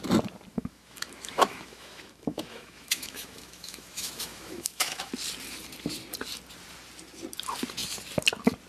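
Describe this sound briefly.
Close-miked mouth sounds of eating vanilla soft-serve ice cream from a cone: wet licking and biting with irregular smacks and clicks.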